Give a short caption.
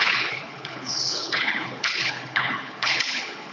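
Chalk writing on a chalkboard.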